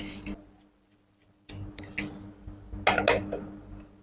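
A few small clicks and taps from a screwdriver and the juicer's plastic motor housing being handled, with a louder cluster of clicks about three seconds in.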